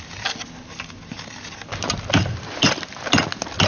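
Rock hammer striking a rock outcrop to chip off rock samples: four sharp blows about two a second in the second half, after faint handling clicks.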